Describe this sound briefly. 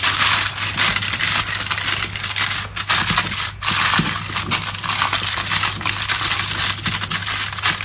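Aluminium foil crinkling and rustling as it is folded over and tucked in around the edges of a metal roasting tray.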